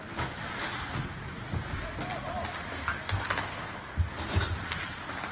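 Ice hockey play: skates scraping on the ice and several sharp clacks of sticks and puck, the loudest a little after the middle, over indistinct voices of players and spectators.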